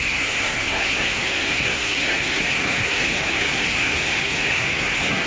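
Self-serve car wash high-pressure wand spraying soap solution onto a car's body: a steady hissing spray.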